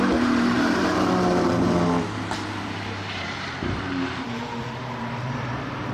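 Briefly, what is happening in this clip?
Cars driving past one after another, among them a VW Golf and a Porsche 911 GT2 RS, engines accelerating with their pitch climbing and stepping down through gear changes.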